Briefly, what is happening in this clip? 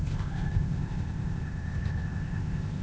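Twin piston engines and propellers of a Cessna 320 Skyknight droning steadily inside the cockpit.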